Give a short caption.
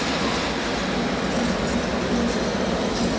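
ET22 six-axle electric freight locomotive running light past the platform.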